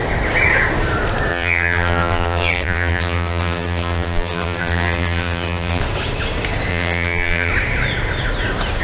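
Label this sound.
songbird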